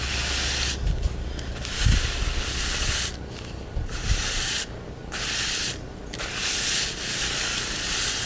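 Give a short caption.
A mini iron's soleplate sliding back and forth over paper laid on wax paper, giving a soft rubbing hiss in strokes with brief pauses between them, as it melts crayon underneath.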